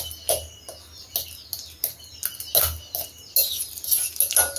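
Ripe bananas being mashed by hand in a glass bowl: irregular wet squelches and short clicks, some with a soft thump as the hand presses down.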